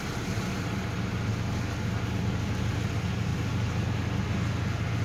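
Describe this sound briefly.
Ferry's diesel engines running with a steady low drone, mixed with a rush of wind and water along the hull, heard on the open deck.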